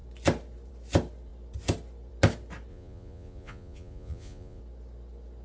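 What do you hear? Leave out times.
Chef's knife chopping green onion on a plastic cutting board.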